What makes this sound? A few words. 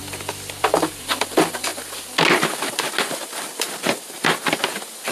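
knocking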